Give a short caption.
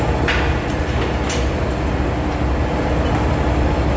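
Steady engine-room machinery noise, a loud low drone with a constant hum.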